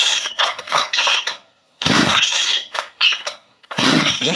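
Stihl 010 AV two-stroke chainsaw being pull-started three times, each pull cranking the engine for about a second and a half with short quiet gaps between; it does not settle into running. The engine has been primed with fuel poured into the carburettor intake.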